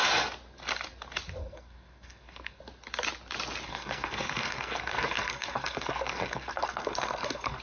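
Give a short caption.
Plastic MRE packaging being handled and opened: irregular crinkling and crackling with many small sharp clicks, coming in bursts with quieter stretches between.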